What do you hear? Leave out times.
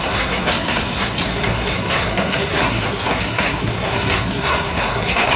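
Zenoah SR110-1 engine chipper shredder running steadily.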